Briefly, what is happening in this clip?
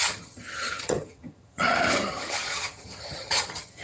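A dog breathing heavily, amid irregular knocks and rustling in a small room.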